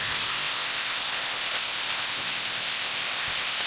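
Shrimp, mushrooms and fried rice sizzling on a hot flat-top griddle: a steady hiss of frying.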